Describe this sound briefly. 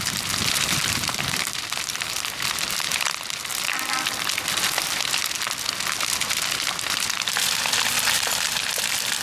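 Burning wood-frame house crackling and popping, a dense run of sharp snaps over a steady hiss of flame.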